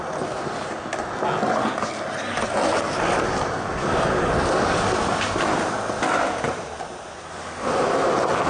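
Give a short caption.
Skateboard tricks on concrete: urethane wheels rolling with a steady rumble, broken by sharp wooden clacks of tail pops and board landings, and scraping as the board slides on a rail and ledge. The rolling fades briefly a few times between clips.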